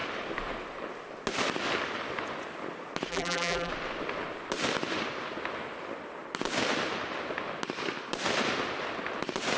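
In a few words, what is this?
firework battery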